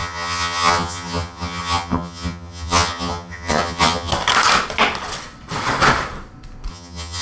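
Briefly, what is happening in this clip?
Trading-card packs being torn open by hand, the wrappers crinkling, with irregular rustles, scrapes and light taps of cardboard and cards.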